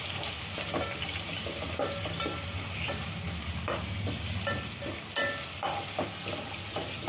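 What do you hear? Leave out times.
Sliced onion sizzling as it fries in oil in a metal pot, stirred and scraped with a spatula. Scattered sharp knocks of the spatula against the pot ring briefly.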